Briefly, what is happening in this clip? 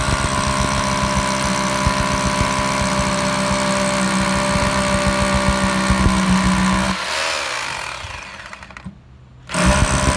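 Dong Cheng impact drill hammering a bit into concrete, its motor running steadily with rapid hammer blows.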